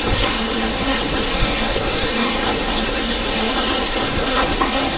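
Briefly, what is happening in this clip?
Liquid-fuel (white gas) backpacking stove burning with a steady hiss.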